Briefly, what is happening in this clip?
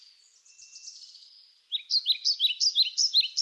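Songbirds singing.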